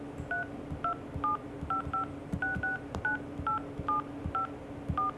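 Smartphone keypad dialing: about a dozen short touch-tone beeps, each two tones together, keyed at an uneven pace as a number is entered, over a faint steady hum.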